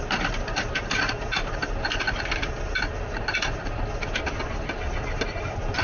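Metal spoon stirring a wet chicken-and-rice mixture in glass baking dishes, clinking and scraping against the glass in irregular clicks.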